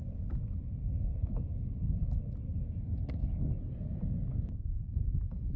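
Wind buffeting a small camera microphone over open water, a steady low rumble, with a few faint clicks scattered through it.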